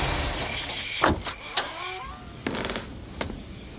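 A car engine rumbling low and fading away, then a car door shutting about a second in, followed by short creaking squeaks and a few soft knocks.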